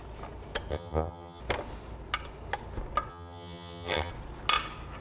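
Piston and connecting rod of a Predator 212cc Hemi engine being pushed up out of the cylinder by hand: a series of scattered metallic clinks and knocks as the parts shift against the bore and block, the loudest and most ringing one about four and a half seconds in.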